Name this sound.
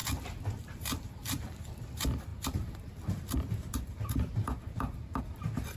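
knocking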